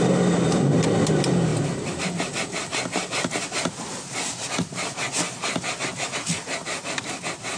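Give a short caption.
Car engine revving as the accelerator pedal is pumped.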